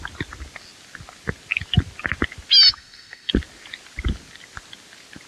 Pakalniai, Lithuania, swamp underwater
hydrophone recording in the swamp. some creature's voice...
Utenos apskritis, Lietuva, 9 May 2020